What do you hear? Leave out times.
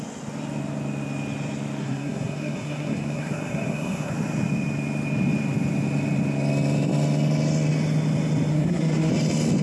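Engine of an amphibious personnel carrier driving across beach sand.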